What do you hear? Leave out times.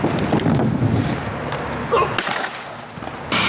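Aggressive inline skates on concrete.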